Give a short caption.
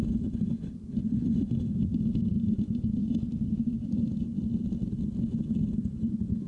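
Fingertips scratching and rubbing rapidly on the metal mesh grille of a Blue Yeti microphone, picked up by that microphone as a dense, low, rumbling scratch.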